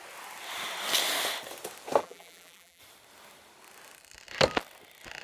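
A short rustling swell about half a second in, then a single sharp click, and a quick pair of knocks near the end.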